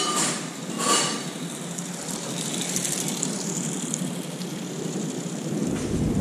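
Steady rain falling on a wet street, with two brief sharp noises about a second apart near the start. Near the end, a deep rumble of thunder comes in and builds.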